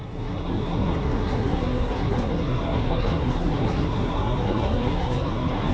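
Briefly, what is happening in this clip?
Cabin noise of a KiHa 40-series diesel railcar under way.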